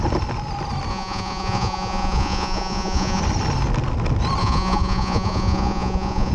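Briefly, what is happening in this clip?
A radio-controlled dirt-oval car's motor and gears whine from on board, the pitch rising and falling as it speeds up down the straights and slows into the turns, over the rumble of its tyres on dirt.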